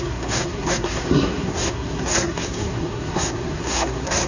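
Pencil sketching on paper: a run of short, scratchy strokes, roughly two a second, as the lines of an eye are drawn.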